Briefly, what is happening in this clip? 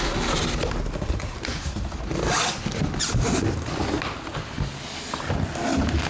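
Plastic bubble wrap crinkling and rustling as small boxes are unwrapped and the wrap is cut open with a utility knife, along with cardboard box flaps being handled. The sound is a busy, irregular crackle full of small sharp clicks.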